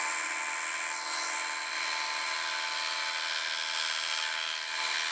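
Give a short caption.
Bench belt sander running with a wooden piece pressed against the belt: a steady motor hum under a loud sanding hiss.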